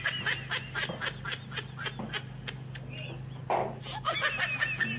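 Birds chirping in a quick, busy run of short high calls over a steady low hum, with one louder short sound a little past the middle.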